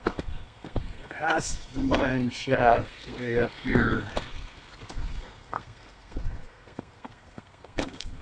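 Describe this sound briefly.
Footsteps on a loose gravel and rock path, with a man's voice breaking in several times with short, unclear vocal sounds.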